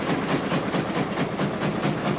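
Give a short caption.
Frame sawmill (gang saw) running empty: the reciprocating saw frame goes up and down in a fast, even rhythm, driven by an electric motor through a flat belt and flywheels. The machine has just been started again after standing unused for about seven years.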